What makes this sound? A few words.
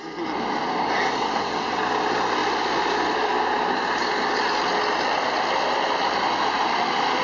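truck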